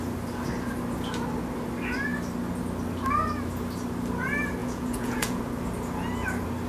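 A domestic cat giving short meows that rise and fall, about five of them spread over the seconds, with one sharp knock a little past halfway and a steady low hum underneath.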